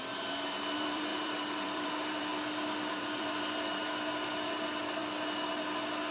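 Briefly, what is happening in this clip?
TIG welding arc on a square-tubing T-joint: a steady buzzing hum with hiss.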